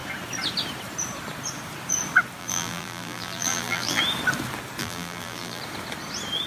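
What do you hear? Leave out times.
Waterfowl calling.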